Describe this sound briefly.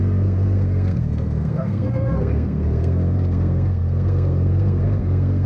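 Hammerhead GTS 150 go-kart's 150cc single-cylinder engine running as the kart is driven, its pitch and level rising and falling with the throttle.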